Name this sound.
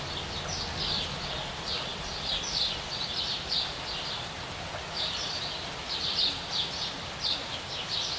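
rain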